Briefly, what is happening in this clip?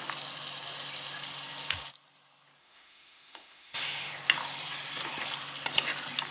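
Onion-tomato masala frying and sizzling in an aluminium pressure cooker, stirred with a wooden spatula that scrapes and clicks against the pot.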